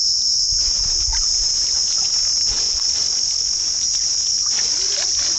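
A steady, high-pitched drone of insects, with faint splashes, drips and clicks scattered through the middle as a fishing net is hauled by hand out of the river into a wooden boat.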